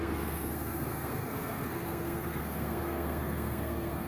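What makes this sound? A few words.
diesel locomotive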